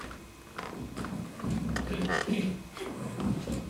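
Indistinct low voices with several short knocks and footsteps on a wooden stage floor as people sit down at a table.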